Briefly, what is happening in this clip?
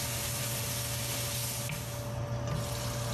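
Ground pork frying in oil in a stainless steel pot: a steady sizzling hiss.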